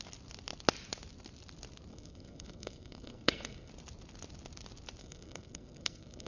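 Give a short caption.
Fire crackling: irregular sharp pops and snaps over a steady low hiss.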